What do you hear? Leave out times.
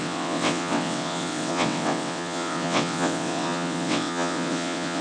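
Arsoma SFD 3 punching unit running on a printing press, with all four punching heads tooled up and punching.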